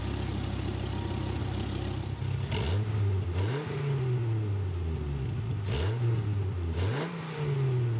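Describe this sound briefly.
1993 Dodge Viper RT/10's 8.0-litre V10 idling and revved in a series of quick throttle blips, each falling back to idle.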